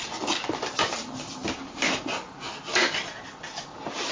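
Cardboard headphone box being pulled open by hand: flaps scraping and rustling, with sharp taps of cardboard about once a second.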